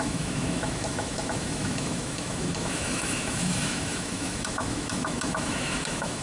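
Keys of a sealed membrane keyboard being pressed, each press giving a small click from the Omron micro-switch beneath it. Faint, scattered clicks come first, then a quick run of about a dozen sharper clicks in the second half.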